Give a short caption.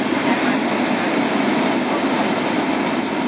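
Steady cabin rumble inside a Boeing 777-300ER taxiing, its GE90 engines at low taxi power and the cabin air conditioning running.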